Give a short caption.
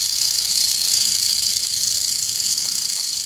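Rattlesnake rattling its tail.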